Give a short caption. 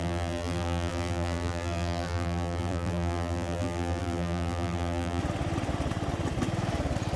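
Racing lawnmower's engine running steadily at speed.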